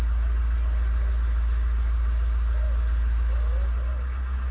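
Vehicle engine idling close by: a steady low rumble that eases slightly near the end.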